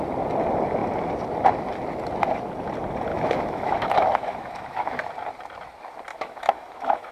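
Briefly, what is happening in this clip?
Mountain bike descending rough dirt singletrack: wind rushing over the camera's microphone, with the tyres rumbling and sharp knocks and rattles from the bike over rocks and roots.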